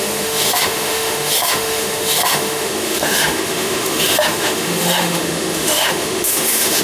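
Chef's knife dicing tomato on a wooden cutting board: a soft cut and tap of the blade on the board about once a second, eight or nine strokes.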